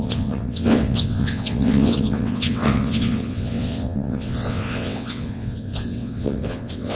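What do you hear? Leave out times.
Eating sounds: scattered light clinks and knocks of spoons and ceramic bowls, with chewing and the handling of boiled pork, over a low steady hum.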